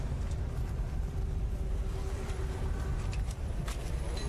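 Road traffic of cars and motor scooters under a heavy, steady low rumble, with scattered clicks and knocks and a faint steady tone in the first half.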